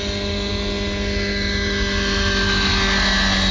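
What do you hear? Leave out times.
Radio-controlled scale model helicopter in flight, its engine and rotor holding a steady pitched drone.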